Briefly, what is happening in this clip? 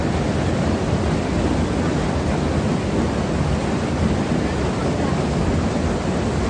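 Waterfall: a steady roar of falling water, even and unbroken throughout.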